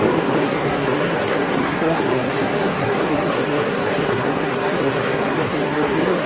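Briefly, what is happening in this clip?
Steady rushing cabin noise of a Canadair Regional Jet in flight, from airflow and engines.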